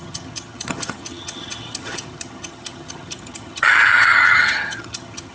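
A steady ticking, a few ticks a second. About three and a half seconds in, a loud breathy 'ahh' exhale from a man who has just taken a long drink from a can, fading over about a second.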